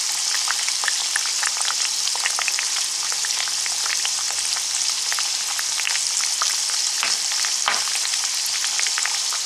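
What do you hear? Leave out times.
Sweet potato fries frying in hot canola oil in a pan.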